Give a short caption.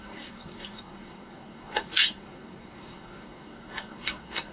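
Small metallic clicks and ticks of a precision screwdriver and tiny screws on the metal bayonet mount of a Nikon Nikkor 70-300mm lens as the mount's screws are taken out.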